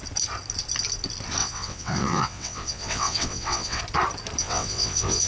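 Dogs playing: short vocal sounds, the loudest a little over one and a half seconds in, among quick scuffs and patters of paws in loose dirt.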